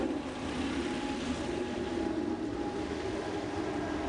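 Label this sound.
rumble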